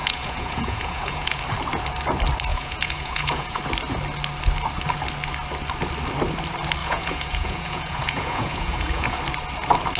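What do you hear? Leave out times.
Underwater ambience picked up by a GoPro on the sea floor: a low steady hum with a faint steady tone, broken by four sharp clicks.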